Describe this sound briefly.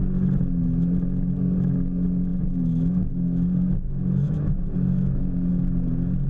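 Jet ski engine running at speed, a steady loud drone whose pitch dips slightly now and then, with frequent short thumps and splashes of the hull and spray on the water.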